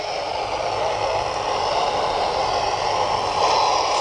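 Steady FM receiver hiss from a Yaesu VX-5R handheld radio's speaker, tuned to the AO-51 satellite downlink with the squelch open. A station calling in the noise is too weak to be copied.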